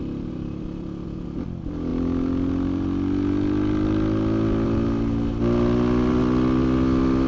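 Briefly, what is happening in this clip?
Kawasaki KLX 150's single-cylinder four-stroke engine, tuned for more power without a bore-up, pulling hard under acceleration.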